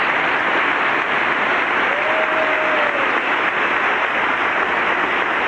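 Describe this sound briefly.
Steady, sustained applause from a large audience of members of Congress welcoming a guest.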